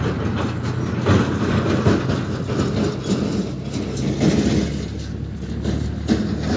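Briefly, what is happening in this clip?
A vehicle running, with a steady low hum under continuous rattling and clatter.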